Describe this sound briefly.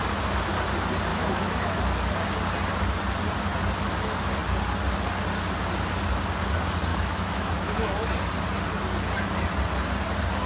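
Heavy rain pouring down, a steady dense hiss of rain falling on tent canopies and wet pavement, with a steady low hum underneath.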